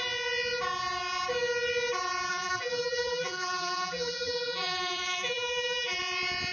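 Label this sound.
fire truck siren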